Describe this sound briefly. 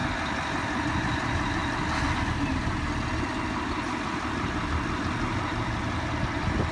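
Heavy diesel engines of tractors and a Ropa Tiger beet harvester running steadily at an even pitch, with no revving.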